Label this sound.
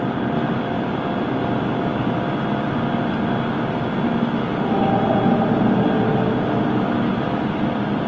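drone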